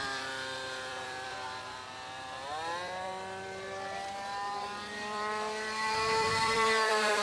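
Electric motor and propeller of a radio-controlled model Cessna in flight, a steady whine. Its pitch rises sharply about two and a half seconds in as the throttle opens, and it grows loudest past the middle.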